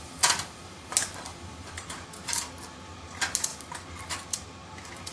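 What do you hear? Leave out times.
Oysters in the shell grilling over a gas flame: irregular sharp crackles and pops over a steady sizzling hiss.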